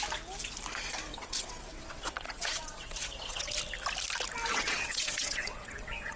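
Well water sloshing, splashing and trickling in and out of a bucket just drawn up by rope, in irregular splashes and spills.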